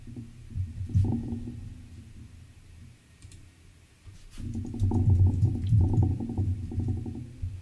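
Typing on a computer keyboard: scattered key clicks, with a louder stretch of low, muffled sound from about four and a half to seven seconds in.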